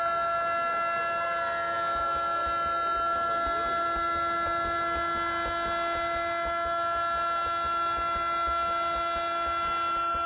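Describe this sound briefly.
Fireworks starmine going up.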